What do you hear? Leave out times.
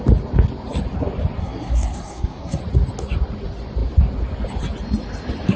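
Inside a Hong Kong tram rolling slowly: scattered knocks, clicks and rattles from the car body and fittings over a low running rumble.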